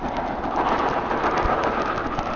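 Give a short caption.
Steam locomotive and its train running.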